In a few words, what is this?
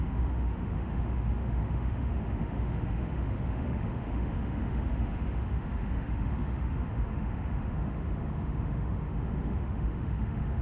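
road traffic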